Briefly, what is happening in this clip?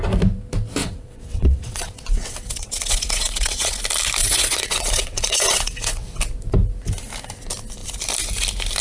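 Foil wrapper of a Panini Phoenix football card pack being torn open and crinkled by hand, in three long rustling stretches.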